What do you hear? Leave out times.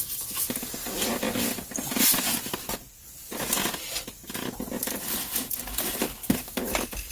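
Hands working under a car dashboard: irregular clicks, knocks and rustling as plastic wire-harness connectors are unplugged and the wiring is moved about.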